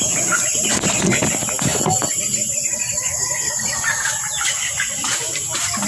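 Steady high-pitched buzz of insects in an outdoor ambience. There are a few sharp knocks about a half and one and a half seconds in, and a low drawn-out pitched sound starts near the end.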